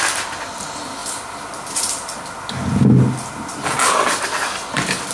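Handling noises at a table: scattered rustles and light knocks of a cardboard food sleeve and a bowl being moved, with one heavier thump about two and a half seconds in.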